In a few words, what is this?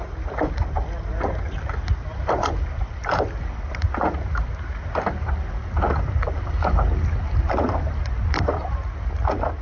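paddle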